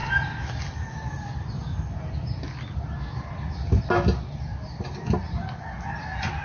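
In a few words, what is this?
rooster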